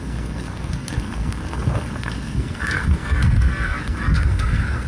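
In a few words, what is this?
crow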